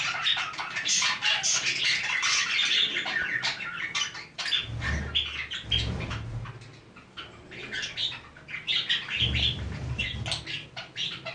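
Cage birds chirping and chattering, many short high calls overlapping, as in a room full of lovebirds and other small finches. A low rumble comes twice, about four and a half and nine and a half seconds in.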